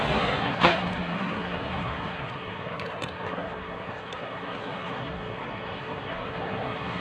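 Handling sounds of an opened smartphone being worked on over a steady background noise: a brief rustle, then a sharp click about half a second in, and a few faint ticks later.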